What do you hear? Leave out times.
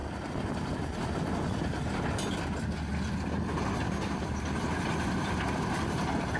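Tractor engine running steadily under load while its mounted implement works through stony ground, with a constant rumble and grinding and occasional sharp knocks from stones.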